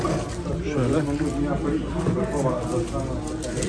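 Indistinct background chatter of several men talking at once, no single voice in front.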